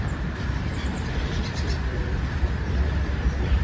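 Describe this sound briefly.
A pig snuffling and chewing at its feed dish over a steady low rumble. Birds give a few short chirps.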